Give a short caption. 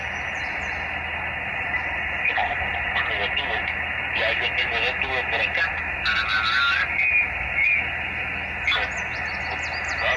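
Xiegu X6100 HF transceiver's speaker playing 20-metre single-sideband reception: band hiss cut off above about 3 kHz, with a weak, distant voice coming through now and then.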